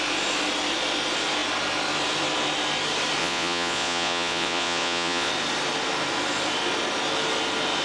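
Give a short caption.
Kitamura Mycenter 2 vertical machining center running.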